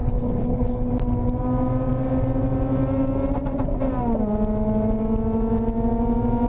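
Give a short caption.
Honda Civic Type R EP3's 2.0-litre K20 four-cylinder engine at hard throttle, heard from inside the cabin: the pitch climbs steadily through the revs and drops suddenly at each of several upshifts.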